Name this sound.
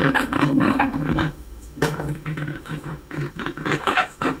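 parrot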